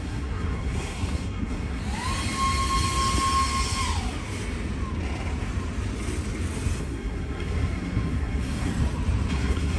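Freight train rolling past with a steady low rumble of wheels on rail. About two seconds in, a high tone slides up, holds for about two seconds, then slides down.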